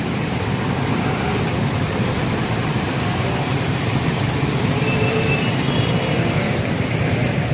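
Steady road traffic on a flooded street: the engines of motorbikes, auto-rickshaws and cars running as they move through standing water, a continuous low drone.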